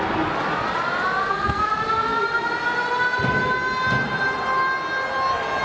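Koshien Stadium's game-start siren winding up: its pitch rises over about two seconds, then holds a steady wail. It marks the start of play.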